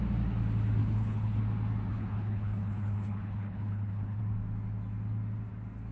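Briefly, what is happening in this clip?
An engine running at a steady pitch.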